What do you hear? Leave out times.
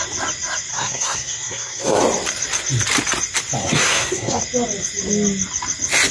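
A cricket chirps steadily in a fast, even pulse, with occasional faint rustles and knocks and low murmured voices.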